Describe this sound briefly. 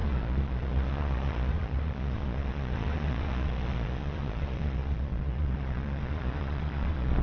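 Wind buffeting the microphone on the open deck of a HADAG harbour ferry, over the steady low drone of the ferry's engine and the wash of water along the hull.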